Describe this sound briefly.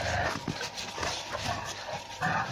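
An adult dog and puppies playing on snow.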